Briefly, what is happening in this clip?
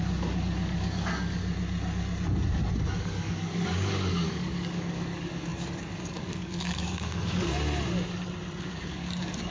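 A 2010 Scion xD being driven down off a car transport's ramps, its engine running steadily.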